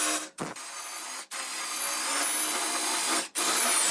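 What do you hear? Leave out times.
Makita cordless drill boring into a clamped hardwood block, running in three long bursts with pauses between. The motor whine wavers in pitch in the first run and holds steady in the last.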